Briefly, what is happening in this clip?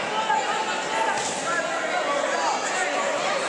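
Indistinct talk from spectators echoing in a gymnasium during a wrestling bout.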